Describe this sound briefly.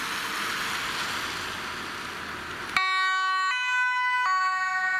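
Rushing road and traffic noise.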